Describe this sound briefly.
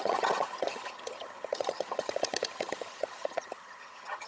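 Water splashing with irregular knocks and clatters as a person pushes an inflatable fishing raft off gravel shallows and climbs into it.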